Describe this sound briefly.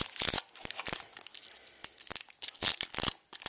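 Foil Pokémon trading card booster pack being torn open by hand.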